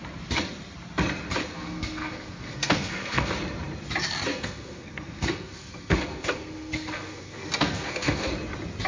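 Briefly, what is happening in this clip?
Vacuum blood collection tube assembly machine running: a busy, irregular clatter of clicks and knocks from its moving parts and plastic tubes.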